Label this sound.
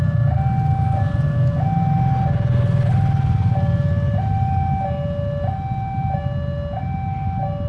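level crossing alarm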